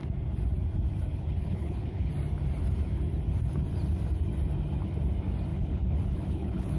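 A steady low engine drone from heavy machinery, with wind rumbling on the microphone.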